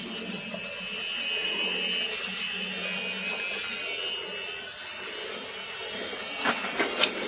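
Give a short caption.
Small electric motor of a Tillig BR 23.10 TT-scale model steam locomotive running along the track, giving a steady, slightly wavering whine.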